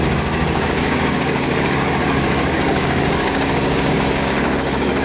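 Small two-bladed Robinson helicopter flying low overhead, its rotor and engine running steadily, with a fast, even beat from the blades.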